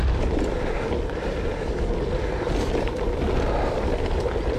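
Wind rumbling on an action camera's microphone as a gravel bike rolls along a trail, with a steady hum from the bike and a few light knocks.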